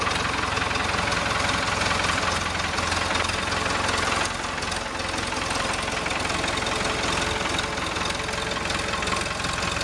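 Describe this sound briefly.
Nuffield 10/60 tractor's BMC diesel engine running steadily, freshly overhauled.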